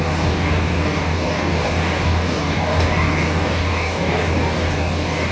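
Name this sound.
diesel engine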